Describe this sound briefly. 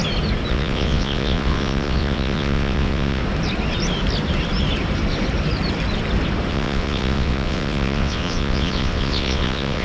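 Outdoor ambience by a river: a steady low background noise with many short, high bird chirps scattered throughout.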